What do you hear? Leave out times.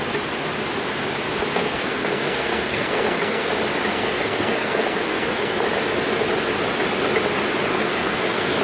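Heavy rain pouring steadily, a dense even hiss with now and then a sharper tick.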